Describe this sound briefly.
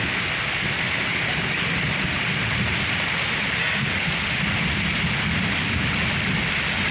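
Heavy rain pouring steadily, a constant hiss of drops on wet ground.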